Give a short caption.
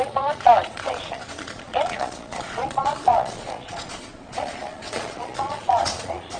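Talking Signs handheld infrared receiver playing a recorded spoken message through its small speaker in short repeated phrases as it picks up the sign's beam, with sharp taps of a long white cane.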